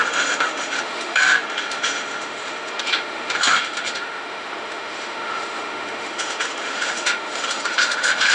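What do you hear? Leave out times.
Irregular clusters of clicks, clanks and rattles from scuba gear being handled, over a steady background hiss.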